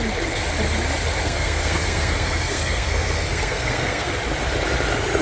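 Steady rush of a shallow stream running over a rocky bed, with a faint low hum underneath for the first few seconds.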